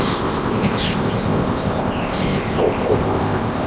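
Small birds chirping: a few short, high chirps at the start and again a little past halfway, over faint steady outdoor background noise.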